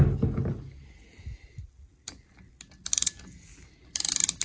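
Ratchet wrench turning a spark-plug thread-repair tap: a thump about a third of half a second in, then two short runs of rapid pawl clicks about two and a half and four seconds in.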